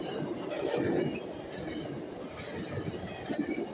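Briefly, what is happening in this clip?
Via Rail's The Canadian, its stainless-steel passenger cars rolling past close by at speed: a steady rumble of wheels on the rails.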